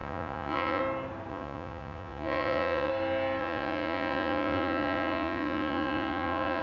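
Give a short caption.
Train's multi-note air horn blowing three blasts.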